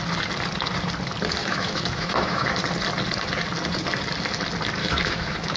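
Crab roast masala sizzling faintly in the pan with small pops as its gravy cooks down, and one sharper click about two seconds in.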